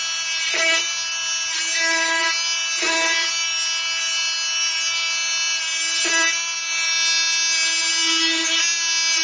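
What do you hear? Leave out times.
Flex FX4111 cordless oscillating multi-tool running with a steady buzzing hum as its blade cuts through chunks of meat on a wooden board. About a dozen short, sharp knocks are spread through it.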